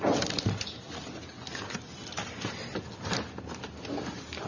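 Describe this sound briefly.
Cardboard flaps and plastic wrap rustling and crinkling as a packed dinner set is handled inside its carton, with scattered light knocks.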